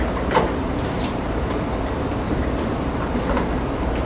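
Library reading room ambience: a low steady hum with a few faint, scattered clicks and taps, the clearest about half a second in.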